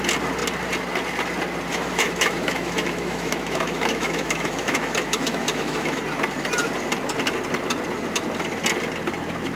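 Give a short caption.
A 15-inch gauge miniature train heard from on board its carriages as it runs along the track: a steady rattle of wheels and carriages, with a constant low hum underneath.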